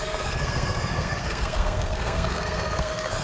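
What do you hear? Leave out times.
Losi Night Crawler RC rock crawler's electric drivetrain whining steadily as it crawls over rocks, its pitch wavering slightly, with rough rumbling from the tires and chassis on the stone. Picked up close by a camera mounted on the front of the crawler.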